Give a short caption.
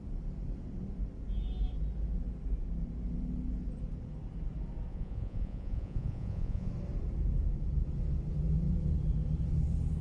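Low engine and road rumble heard inside a Mazda3's cabin creeping through stop-and-go traffic.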